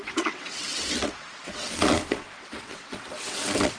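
Braided Dyneema line rubbing and rustling against the wooden tabletop and itself as hands handle it, in three short bursts: about a second in, at two seconds, and near the end.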